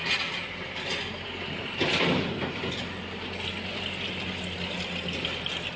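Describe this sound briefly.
Scattered metal clinks and knocks of a chain-type filter wrench and tools working on a diesel fuel filter bowl, over a steady low hum.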